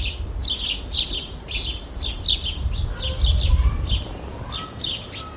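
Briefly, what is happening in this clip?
Small birds chirping.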